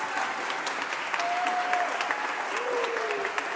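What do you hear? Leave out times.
Concert hall audience applauding.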